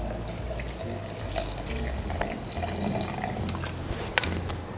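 Club soda poured from a plastic bottle into a stainless steel shaker tin: a steady stream of fizzy water splashing into the metal. A few sharp clicks near the end.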